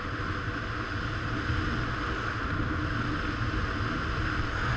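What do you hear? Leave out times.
Steady wind noise buffeting the microphone of a camera worn by a skydiver flying under an open parachute canopy: a deep rumble with a constant hiss over it.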